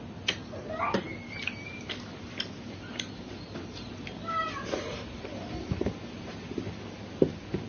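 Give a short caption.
Close-up mouth sounds of someone eating pakhala (rice soaked in water) by hand: frequent short wet smacks and clicks of chewing and lips.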